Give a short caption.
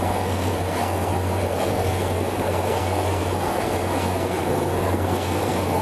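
Ethanol freight train passing close by.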